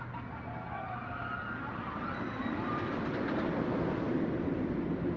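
Steel roller coaster train running along its track, a rumbling roar that grows louder about halfway through.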